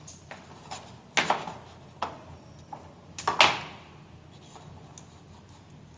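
Handling noise: a few sharp clicks and knocks, the loudest two about one and a half seconds in and about three and a half seconds in, with fainter ticks between.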